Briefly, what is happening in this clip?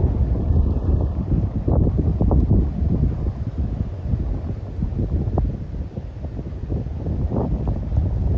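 Wind buffeting the microphone.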